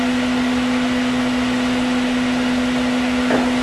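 A steady hum at a single pitch over a background hiss, with one soft knock near the end.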